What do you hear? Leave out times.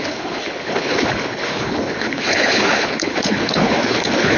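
Knife whittling thin wooden pegs: scattered sharp clicks and scrapes as the blade cuts the wood, over a steady background wash of water.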